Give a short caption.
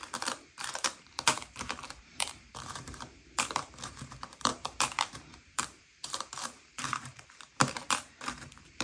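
Candy-shelled M&M's clicking and rattling against each other and a paper plate as fingertips push and sort them.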